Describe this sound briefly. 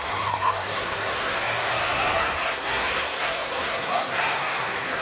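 Trabant 601's two-cylinder two-stroke engine running hard under load, its pitch rising and falling as the throttle is worked.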